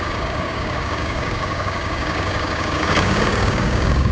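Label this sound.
motorcycle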